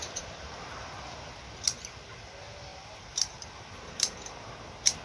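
Scissors snipping through crown daisy stems during harvest: four sharp snips, a second or so apart.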